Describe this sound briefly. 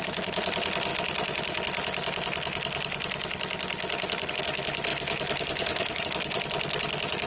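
DeWalt DCF899 cordless impact wrench on its first, lowest-torque setting, driving a 5-inch lag bolt into a wooden board. Its hammer mechanism gives a rapid, steady rattle of impacts that does not slow.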